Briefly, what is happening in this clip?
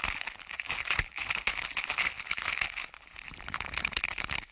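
Waterfall rushing steadily.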